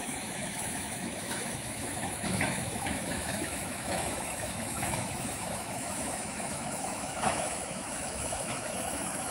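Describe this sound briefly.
Creek water running and splashing over a fallen log in a small cascade.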